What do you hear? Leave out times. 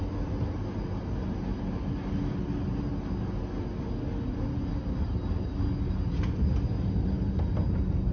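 DB class 612 tilting diesel multiple unit standing with its underfloor diesel engine idling: a steady mechanical hum with low even tones. A few light clicks and knocks break in over it.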